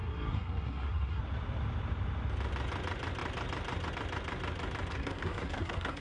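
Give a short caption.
A modern tractor's engine drones steadily while pulling a trailed beet harvester, with the harvester's machinery running.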